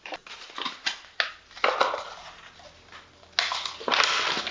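Paper crackling and rustling as a folded letter is unfolded and handled: a run of sharp crinkles, with louder rustles about two seconds in and again near the end.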